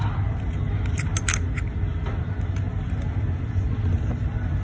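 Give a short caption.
Sharp little metal clicks of a steel watch case and a tool being handled in a case holder as the caseback comes off.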